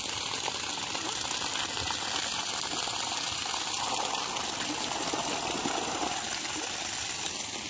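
Water gushing steadily from the open end of a wide garden hose.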